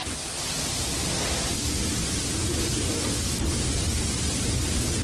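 Steady rushing noise with no tune in it, which ends sharply with a short knock near the end.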